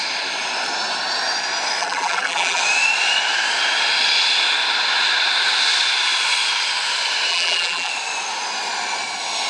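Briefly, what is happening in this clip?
Saab JAS 39 Gripen fighter's jet engine running at taxi power.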